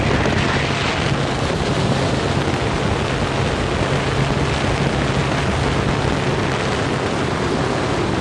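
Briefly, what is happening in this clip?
Motorboat under way: a steady low engine hum under loud wind rushing over the microphone.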